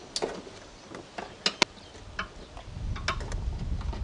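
Brittle plastic retainer clips clicking and snapping as they are pried out of a car's hood insulation liner: a run of sharp separate clicks, the loudest two close together near the middle. A low rumble joins about three seconds in.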